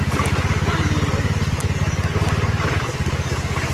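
Motorcycle engine running steadily under way, heard from the rider's seat, its rapid even firing pulses the loudest sound.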